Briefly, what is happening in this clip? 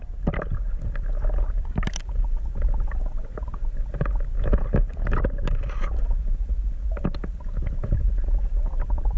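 Muffled sound from an action camera in its waterproof housing underwater.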